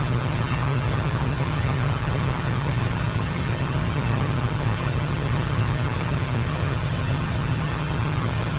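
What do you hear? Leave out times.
Compressor running steadily: a loud, even mechanical drone with a strong low hum and a steady rushing noise above it.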